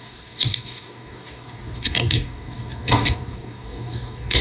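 Two N-scale snap-switch turnout machines, wired together to one push button and fired straight from the power supply, throwing with sharp clicks together with the button's clicks, about half a dozen in all, some in close pairs. Fired this way the pair draws about 1.4 amps, enough to burn the machines out if the button is held down.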